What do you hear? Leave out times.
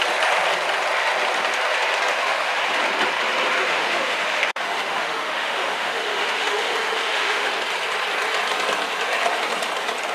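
Model railway trains running along the track: a steady running noise of small wheels and motors on the rails, with no deep rumble.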